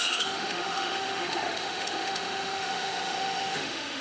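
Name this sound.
lathe drill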